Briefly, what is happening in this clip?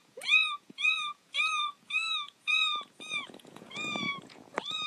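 A woman imitating a baby kitten with her voice.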